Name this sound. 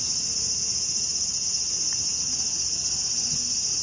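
cicada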